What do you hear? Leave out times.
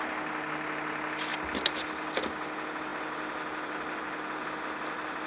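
Bucket truck's engine running steadily at idle.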